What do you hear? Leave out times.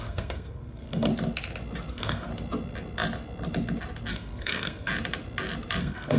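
Plastic housing parts of a Dyson V8 stick vacuum being handled and worked with a screwdriver during disassembly: irregular clicks, taps and knocks of hard plastic and metal, with a few sharper knocks among them.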